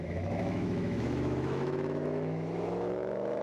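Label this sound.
truck exhaust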